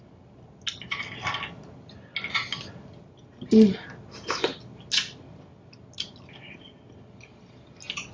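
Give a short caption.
Close-miked mouth sounds of eating seafood-boil shellfish: chewing, lip smacks and wet clicks, many short and irregular.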